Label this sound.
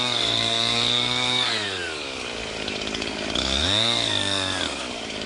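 chainsaw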